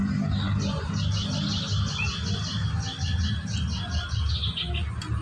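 A bird calling in a fast, even series of high chirps, about five a second, which fades out near the end, over a low background rumble.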